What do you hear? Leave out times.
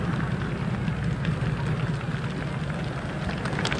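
Outdoor crowd noise over a steady low hum.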